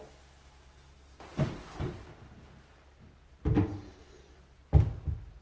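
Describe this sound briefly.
Drop-in bathroom sink being lowered into its countertop cutout and set in place: four short knocks and clunks, the last the loudest.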